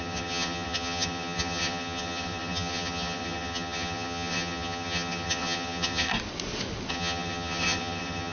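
Metal knitting needles clicking faintly and irregularly as stitches of wool are knitted, with one sharper click a little past six seconds in.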